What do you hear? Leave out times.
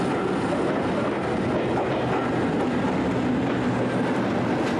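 Heritage British Rail diesel locomotive hauling a train, its engine running steadily under power and the wheels rumbling and clacking over the rails.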